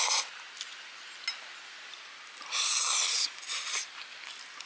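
A person eating and sipping from a stainless steel camp cup. There are two short breathy slurps, one at the start and one about three seconds in, with a faint click between.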